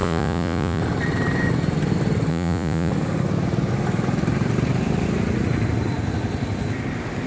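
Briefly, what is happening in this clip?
Street traffic on a flooded road: a steady rush of vehicle engines and wheels moving through water.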